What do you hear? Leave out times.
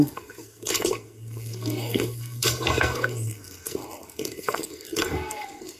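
A metal fork prodding and turning chunks of cooked cow's feet in broth inside an aluminium pressure cooker pot. Scattered light clicks and taps of the fork against the pot, with wet dripping and sloshing of the broth.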